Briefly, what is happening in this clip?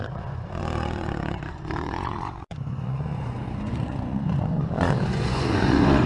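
Motocross dirt bike engines revving up and down in pitch as riders pass on the track, broken by abrupt cuts between clips. After a cut late on, the engines are fainter and farther off.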